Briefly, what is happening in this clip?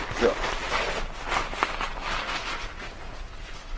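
Nylon door flap of a pop-up toilet tent rustling and crackling as it is pulled open and handled, with a few shuffling footsteps.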